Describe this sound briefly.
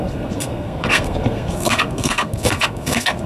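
Kitchen knife slicing onion and tomato on a plastic cutting board: a run of sharp, irregular taps as the blade strikes the board.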